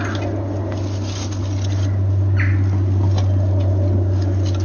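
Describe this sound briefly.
A few short bird calls over a steady low hum, with scattered faint clicks.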